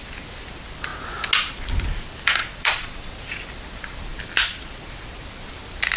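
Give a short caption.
Plastic case of a Samsung TV remote being pressed shut, its top cover's clips snapping into place with sharp clicks: a few single clicks.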